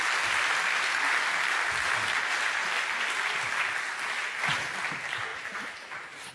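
Audience applauding, a dense steady clapping that thins out and fades away over the last two seconds.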